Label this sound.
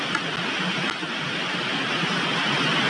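mouse click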